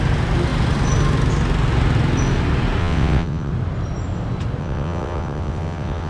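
Street traffic with motor scooters running and one passing close by. About three seconds in, the sound cuts abruptly to a quieter, duller outdoor background.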